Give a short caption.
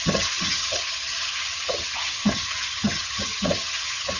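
Chopped onion sizzling in hot olive oil in a nonstick pot: a steady high hiss.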